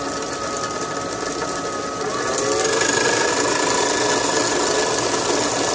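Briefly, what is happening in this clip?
A small electric motor drives the belt-driven cutter spindle of a watchmaker's lathe set up to cut pinion leaves. It runs steadily with a whine that wavers slightly in pitch.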